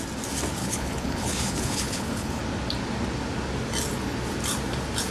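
Someone chewing a mouthful of crunchy cheese-and-spice flavored popcorn, with irregular crisp crunches over a low steady background hum.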